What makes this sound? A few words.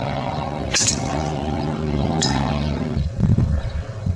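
air rifle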